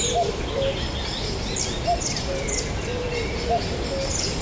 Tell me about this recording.
RSPB Fowlmere nature reserve. Cuckoo, wood pigeons and other birds join the evening chorus accompanied by the light rustling of the wind in the trees and distant cars in the distance. Zoom F1 and Zoom XYH-6 Stereo capsule to record.